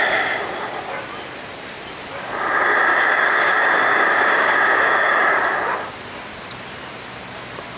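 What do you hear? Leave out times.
A woman breathing deeply and slowly, as in paced yogic breathing.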